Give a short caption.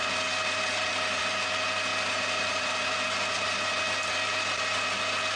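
A few light clicks and handling noises.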